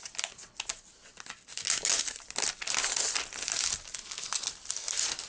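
Clear plastic wrapping crinkling irregularly as it is pulled off a device by hand, loudest about one and a half seconds in.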